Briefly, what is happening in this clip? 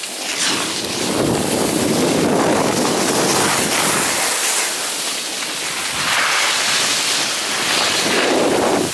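Wind rushing over a moving microphone together with the hiss and scrape of a snowboard sliding and carving over packed snow.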